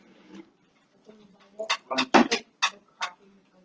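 A quick run of about six short, sharp clicks starting about two seconds in: the clicky sound of a Jolly Rancher hard candy.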